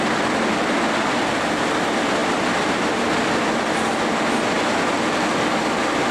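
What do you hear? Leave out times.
Steady, loud machinery drone from a tunnel construction pit, an even rumble with a constant low hum running through it.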